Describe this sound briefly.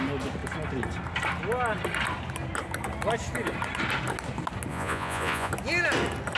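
Table tennis ball clicking off the paddles and the outdoor tabletop in an ongoing rally, a quick irregular run of light knocks.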